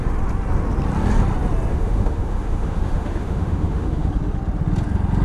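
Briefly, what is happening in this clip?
Hero Honda Super Splendor's 125 cc single-cylinder four-stroke engine running steadily as the motorcycle is ridden.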